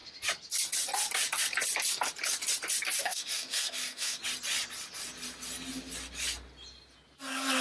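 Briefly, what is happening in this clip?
A cloth scrubbing back and forth over a wet wooden panel in quick strokes, in several separate stretches.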